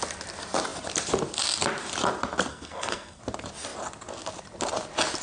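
Scissors slitting the packing tape along the seam of a cardboard box: a run of short, irregular snips and crackles of tape and cardboard.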